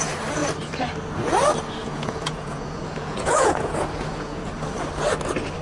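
Zipper joining the fabric side and front panels of an RV awning tent being pulled in a few short runs, each rising in pitch. The loudest run comes about three and a half seconds in, and another about one and a half seconds in.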